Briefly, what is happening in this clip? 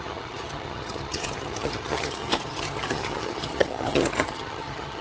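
Crinkling and rustling of a plastic bubble-wrap mailer and cardboard packaging being opened by hand.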